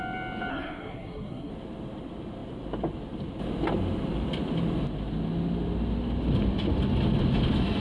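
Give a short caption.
A Japanese level-crossing warning bell rings steadily while a Ryutetsu Nagareyama Line electric train passes close by, its wheels rumbling and clacking over the rail joints.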